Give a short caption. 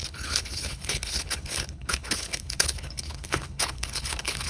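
Paper bag crinkling and rustling as it is handled and cut open with scissors.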